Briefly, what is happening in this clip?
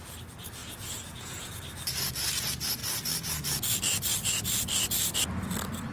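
Sidewalk chalk rubbing and scraping on concrete in many quick repeated strokes.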